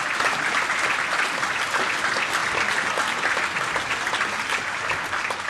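Audience applauding: many people clapping together, steady and loud, easing off near the end.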